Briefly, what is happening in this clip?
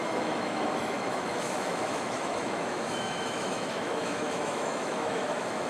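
JR Kyushu 787-series electric train pulling slowly out of a station.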